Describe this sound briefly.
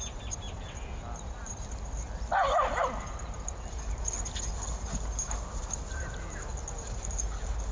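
Dogs playing rough together on grass.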